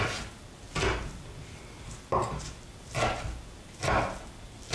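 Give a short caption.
Chef's knife chopping a pile of leafy wild herbs on a bamboo cutting board.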